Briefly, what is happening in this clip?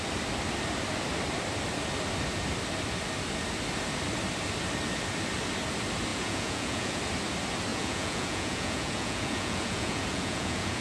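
Tammermatic T700 Lux touchless rollover car wash running over a car: a steady, even rushing noise with a faint high tone held throughout.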